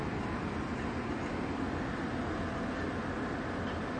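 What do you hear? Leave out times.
Steady, loud drone of ship's machinery with a constant hum.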